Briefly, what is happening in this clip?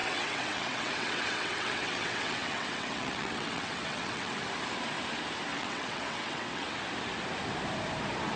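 Road traffic on a wet street.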